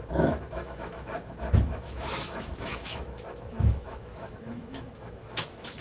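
Rottweiler panting and breathing hard, with a few dull thumps and one sharp click near the end.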